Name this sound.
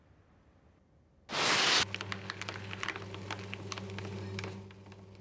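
paper shredder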